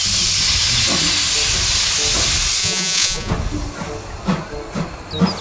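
Steam locomotive blowing steam from its cylinder cocks, a loud steady hiss that cuts off about three seconds in. It is followed by short rhythmic chuffs, about three a second.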